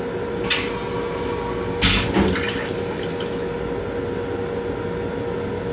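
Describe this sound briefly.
Stainless-steel toilet in a Long Island Rail Road M7 railcar flushing.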